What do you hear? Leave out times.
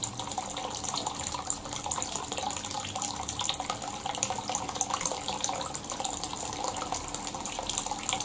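Hot-spring water pouring from a spout into a wooden outdoor bath tub, a steady, unbroken splashing.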